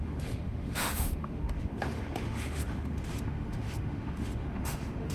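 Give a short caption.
Outdoor ambience with a steady low rumble of wind on the microphone. A few sharp knocks stand out.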